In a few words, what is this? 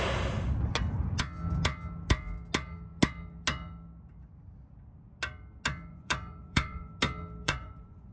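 gas torch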